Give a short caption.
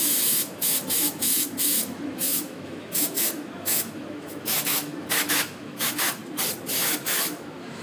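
Airbrush blowing compressed air in many short bursts of hiss as the trigger is pressed and let go over and over.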